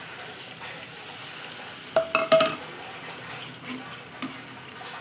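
A slotted metal spatula stirs pork pieces in a metal kadai over a steady frying sizzle. A cluster of sharp, ringing clanks of the spatula against the pan comes about two seconds in, followed by a few lighter knocks.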